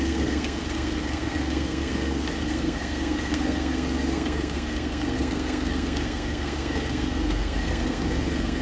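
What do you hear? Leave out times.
Industrial single-needle sewing machine running steadily, stitching through heavy denim, with a steady hum and a thin high whine.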